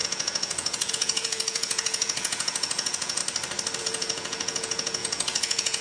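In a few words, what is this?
laser welder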